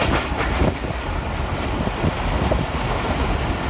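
Passenger train running along the line, heard from aboard a coach: a steady rumble of wheels on the rails, with a quick run of clicks in the first second.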